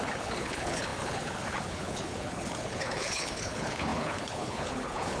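Knife cutting through cooked king crab shell on a plastic cutting board, giving scattered clicks and cracks over a steady background hum, with a cluster of clicks about three to four seconds in.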